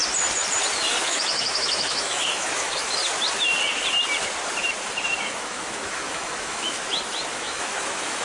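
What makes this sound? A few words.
bird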